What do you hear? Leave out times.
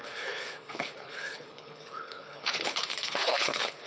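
Foil wrapper of a 2007-08 Topps Chrome basketball card pack crinkling and tearing as it is ripped open.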